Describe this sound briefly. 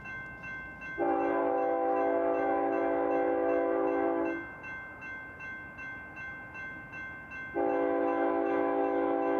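Grade-crossing bell ringing steadily while an approaching BNSF GE diesel locomotive sounds its air horn for the crossing: two long blasts, a shorter one, a brief toot and a final long blast.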